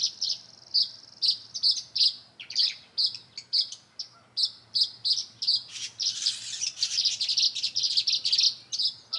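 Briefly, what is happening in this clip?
Small songbirds chirping in a fast, steady run of short repeated calls, from the tree swallows and sparrow around the nest box.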